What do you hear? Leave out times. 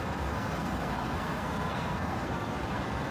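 Steady city road traffic noise from passing cars and buses.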